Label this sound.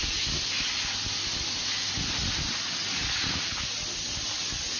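pressure jet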